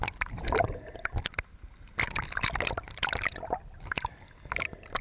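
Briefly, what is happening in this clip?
Water sloshing, gurgling and splashing around a camera held at and just under the surface by a swimming snorkeler, in irregular bursts.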